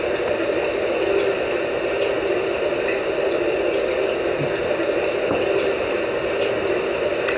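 Steady room noise: an even, unchanging hiss and hum, with a few faint soft ticks.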